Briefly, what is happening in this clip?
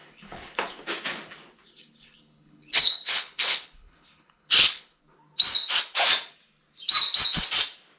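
Compressed-air blow gun on a shop air hose.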